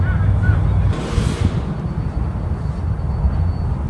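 Low rumble of wind on the microphone, with a couple of short bird chirps near the start and a brief hiss about a second in as the SUV's rear tailgate is opened.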